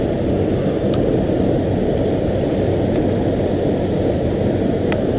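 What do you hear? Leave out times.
Steady rush of turbulent water churning below a dam, with a few faint, sharp clicks over it.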